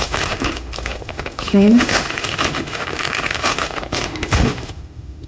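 Jewelry clinking and rattling as it is handled, a quick run of small metallic and bead clicks with some rustling, dying down about four and a half seconds in.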